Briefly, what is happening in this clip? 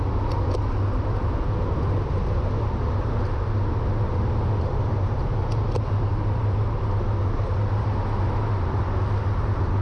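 Wind rushing over the microphone of a camera on a bicycle riding a freeway shoulder.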